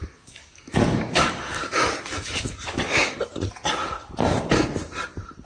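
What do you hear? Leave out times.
A man's voice making breathy, non-speech mouth sounds in irregular sharp bursts.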